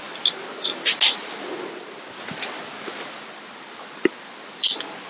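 Plastic building bricks clicking and knocking together as they are handled and snapped into place, a dozen or so irregular sharp clicks.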